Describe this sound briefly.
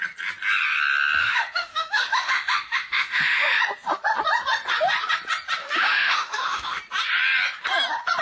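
People laughing in quick, repeated bursts.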